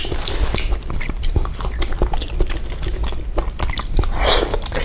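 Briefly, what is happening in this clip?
A person chewing and biting into braised pork belly close to a clip-on microphone, with a steady run of wet mouth clicks and a few louder, sharper crunches.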